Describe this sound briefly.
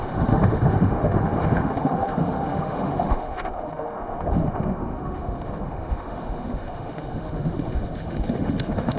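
Underwater ambience: a steady low rush and gurgle of water with a few scattered faint clicks.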